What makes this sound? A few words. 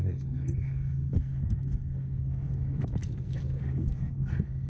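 motor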